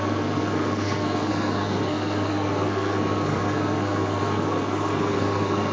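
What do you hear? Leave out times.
AquaCannon aeration system running: a steady mechanical hum with a constant low drone and a few steady higher tones.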